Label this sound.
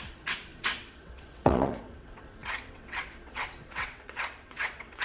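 spice grinder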